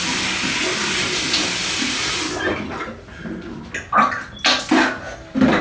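Bathroom sink tap running steadily, shut off about two and a half seconds in, followed by a few short, sharp knocks.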